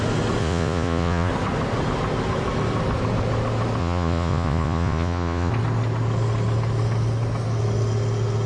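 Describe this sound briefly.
A John Deere 700J crawler dozer's diesel engine runs steadily as the machine pushes dirt.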